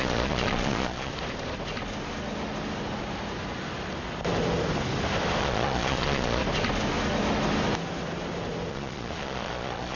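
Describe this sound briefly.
Ram 1500 TRX's supercharged V8 running hard off-road, mixed with tyre and dirt noise.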